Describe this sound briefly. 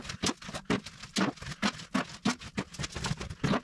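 Chunks of jackhammered floor rubble tossed by hand into a wheelbarrow, one after another.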